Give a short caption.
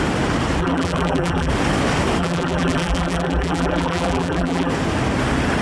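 Howling wind of a dust storm blowing without a break and buffeting the microphone, a constant rush of noise with no engine or voice standing out.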